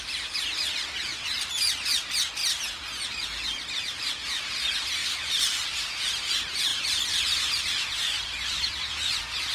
Garden of Remembrance, London Borough of Lewisham, London, UK - Ring-necked Parakeet Roost unusually without overhead planes
The intense sound of the thousands strong parakeet roost is usually mixed with planes en route to Heathrow Airport. This recording is during a rare gap between the aircraft.
14 August 2013